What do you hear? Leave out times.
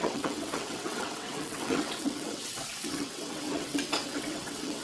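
A few scattered knocks and handling sounds.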